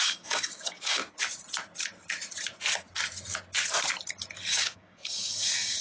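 A deck of oracle cards shuffled by hand: a quick, irregular run of short card flicks and slaps, then a smoother rustle of cards sliding together near the end.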